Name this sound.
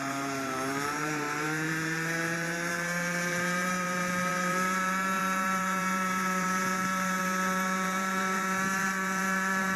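aircraft engine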